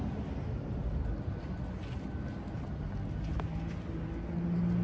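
Road traffic rumbling, with wind buffeting the phone microphone. A car engine's steady hum comes in louder near the end.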